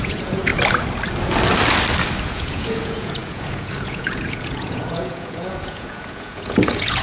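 A gondola oar working in canal water makes splashing and swirling sounds, with a louder wash about a second in. The water is quieter through the middle, and a short knock comes near the end.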